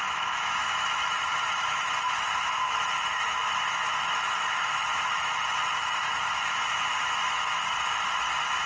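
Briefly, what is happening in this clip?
Steady hiss with faint whining tones through it, even in level throughout and without distinct knocks or voices.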